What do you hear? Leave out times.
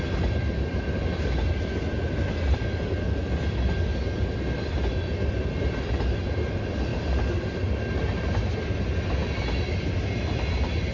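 Freight train led by GE ET44AC diesel locomotives.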